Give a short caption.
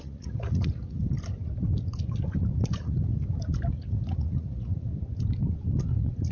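Wind buffeting the microphone in a loud, uneven low rumble, with sea water washing against rocks and scattered short sharp clicks.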